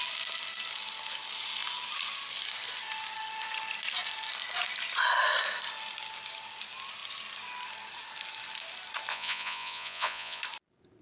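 Glazed meat skewers sizzling on a grill grate over an open wood fire: a steady hiss dotted with small crackles and pops, with a short louder rush about five seconds in. The sound cuts off abruptly near the end.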